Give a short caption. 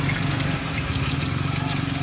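Hot oil sizzling and crackling in a frying pan where eggs are frying, over a steady low hum.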